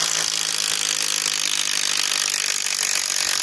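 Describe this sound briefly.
DeWalt DCF885 brushed impact driver hammering steadily as it backs a half-inch lag bolt out of a 4x6 beam, working hard against the wood.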